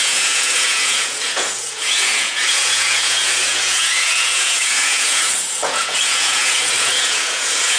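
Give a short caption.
Electric motors of two radio-controlled touring cars whining at high revs, easing off and spinning up again several times as the cars are drifted, with tyres scrubbing on pavement. The motors are 20-turn brushed motors driving Tamiya TT-01E chassis.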